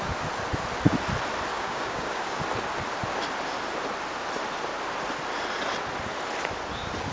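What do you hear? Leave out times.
Steady rushing of wind through the trees and across the microphone.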